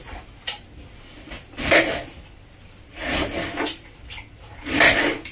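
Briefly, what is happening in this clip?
Knife cutting pineapple on a wooden cutting board: irregular knocks of the blade against the board.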